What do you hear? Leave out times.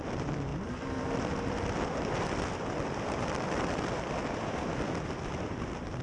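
Racing jet ski running hard across choppy water: dense engine, wind and water rush from an onboard camera, with wind buffeting the microphone. The engine note climbs briefly a few times as the throttle is worked through the course.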